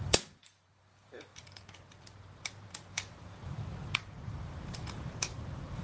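A .22 FX Impact PCP air rifle fires once, a sharp crack about half a second in. It is followed by a few light metallic clicks as the side lever is cycled to chamber the next round.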